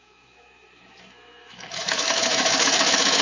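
AlphaSew PW200-ZZ walking-foot zigzag lockstitch sewing machine starting about halfway in and running at speed through fabric, a fast even mechanical patter that stops right at the end.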